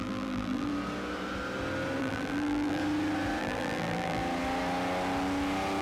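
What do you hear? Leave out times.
Jaguar engine at full throttle on a rolling road dynamometer during a power run, pulling steadily up through the rev range with its pitch rising throughout.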